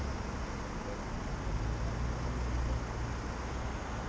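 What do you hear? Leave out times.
City street traffic heard while riding a bicycle: a steady rushing noise.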